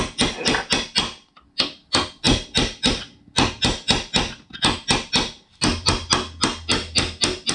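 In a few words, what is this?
hammer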